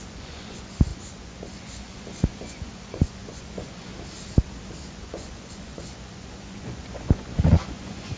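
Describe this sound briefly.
Dry-erase marker writing on a whiteboard: faint high squeaks from the strokes and many sharp taps as the tip strikes the board, over a steady low hum.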